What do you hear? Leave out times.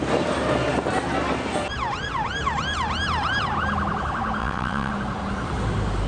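Wind buffeting the microphone.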